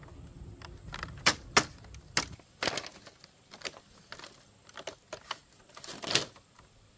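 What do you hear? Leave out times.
Irregular sharp clicks and clatter of small hard objects being handled.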